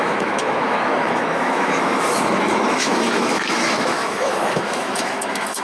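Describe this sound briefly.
Steady outdoor traffic noise around a parked SUV.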